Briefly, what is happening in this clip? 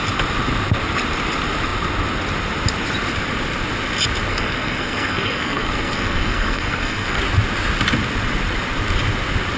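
Steady rush of river rapids, with a few short sharp knocks.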